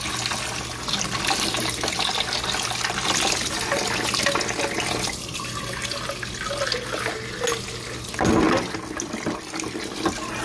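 Faucet water running through a disposal's drain pipe and splashing into a plastic bucket, flushing it to check for a clog; the water passes freely, so the pipe is not clogged. One brief loud knock about two-thirds of the way through.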